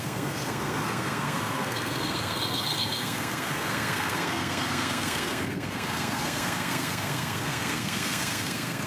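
Steady traffic noise of a busy street market, with passing motorbikes and vehicles.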